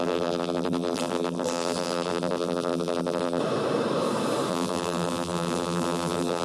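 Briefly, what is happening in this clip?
Automatic-loading CNC panel drilling and machining centre running, a loud steady mechanical noise.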